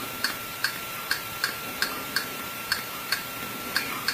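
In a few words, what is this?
menu click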